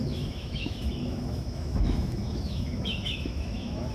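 Woodland ambience: a steady, high-pitched insect drone, with short bird chirps about half a second in and again about three seconds in, and a couple of low thumps.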